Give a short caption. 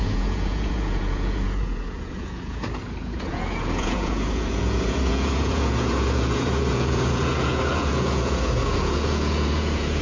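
Motorhome and Land Rover Defender engines running while a winch pulls the stuck motorhome through mud.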